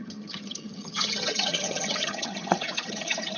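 Steady splashing of liquid pouring into a toilet bowl, with one short click about two and a half seconds in.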